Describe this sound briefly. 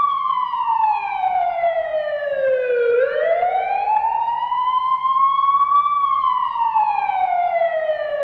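An emergency siren wailing.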